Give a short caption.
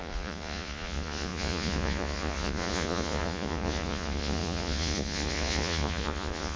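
Mountain bike rolling downhill over dry fallen leaves and loose stones: continuous tyre crunch and rattle of the bike, with many small knocks and rumbling on the microphone.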